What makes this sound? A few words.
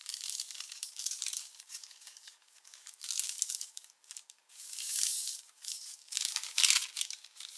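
paper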